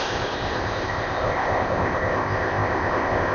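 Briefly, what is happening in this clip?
Freight train approaching and rolling past.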